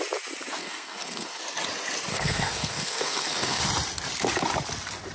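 Footsteps crunching and rustling through fallen leaf litter, with a cluster of louder crunches about four and a half seconds in.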